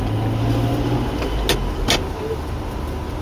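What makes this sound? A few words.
car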